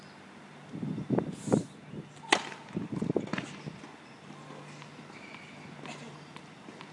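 A tennis serve: one sharp pop of racket strings hitting the ball a little over two seconds in, among bursts of low rumble, over a low steady hum.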